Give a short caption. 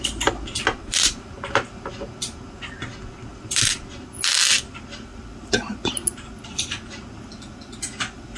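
Small metal lock parts (pins, drivers, springs and sliders of an M&C Matrix lock) clicking and clinking as the lock is taken apart, in scattered sharp taps.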